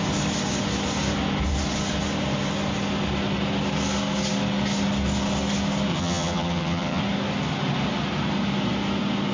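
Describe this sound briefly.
Steady electric fan hum.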